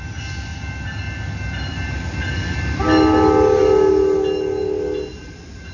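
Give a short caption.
Amtrak GE P42DC diesel locomotives hauling a passenger train past at a street crossing, sounding the air horn.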